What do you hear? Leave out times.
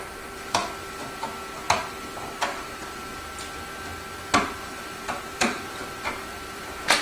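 About ten irregular light clicks and knocks as a black end piece is worked and pushed back onto the steel rods of a 3D printer's print-bed table, over a faint steady hum.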